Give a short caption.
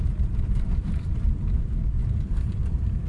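Car driving over an unpaved dirt road, heard from inside the cabin: a steady low rumble of tyres and suspension on the rough track, with scattered knocks and rattles from bumps.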